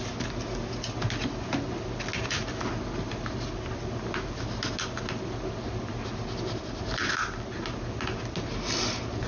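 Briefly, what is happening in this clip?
Hands pressing and smoothing patterned paper onto an album page: scattered light taps, rustles and small clicks.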